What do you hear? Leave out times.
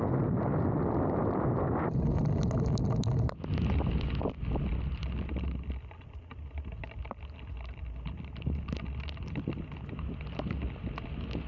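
Wind noise and the hiss of tyres on a wet road, picked up by a camera mounted outside a Tesla Model 3 driving in the rain, with scattered sharp ticks of raindrops striking the camera.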